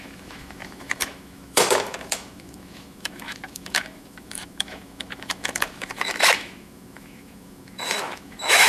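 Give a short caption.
DeWalt 20V cordless power tool running down the cover bolts of a Muncie TG-series PTO in several short rattling bursts.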